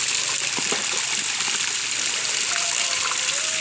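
Water gushing from a hose and running along a shallow channel over the ground: a steady rushing hiss, with a few light knocks in the first second or two.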